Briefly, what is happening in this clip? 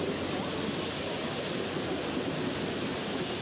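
Passenger coaches' steel wheels rolling on the rails as the train passes close by: a steady, loud rushing noise of wheel and rail.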